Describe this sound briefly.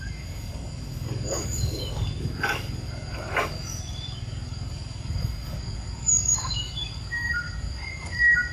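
Outdoor forest ambience.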